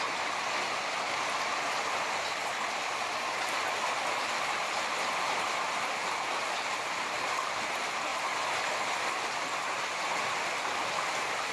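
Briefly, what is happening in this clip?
Heavy hail falling steadily, a dense, unbroken patter of hailstones striking balconies, patio furniture and the ground.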